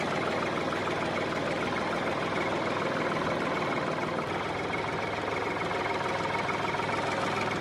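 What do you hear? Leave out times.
An engine or motor running steadily.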